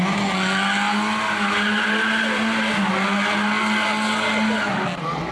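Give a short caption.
A small hatchback rally car, a Fiat 127, held at high revs as it threads through a cone gymkhana. The engine note stays high with brief dips as the driver lifts between turns, and the tyres squeal through the tight turns.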